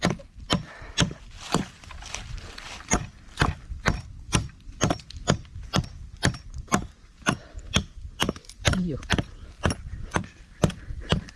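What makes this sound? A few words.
wood chopping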